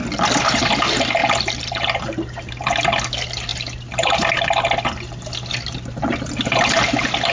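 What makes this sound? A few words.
water trickle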